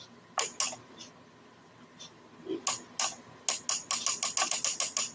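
Typing on a computer keyboard: a few separate keystrokes, then a quick run of about a dozen near the end.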